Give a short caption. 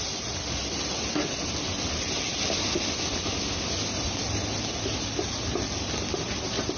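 Marinated lamb chops sizzling on a charcoal grill, a steady hiss as the meat's own fat cooks out.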